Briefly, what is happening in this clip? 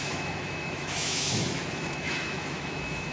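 Water bottle rinsing-filling-capping (RFC) machine running.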